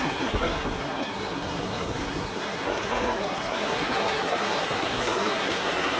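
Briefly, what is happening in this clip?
Seawater washing against the jetty rocks, with wind buffeting the microphone.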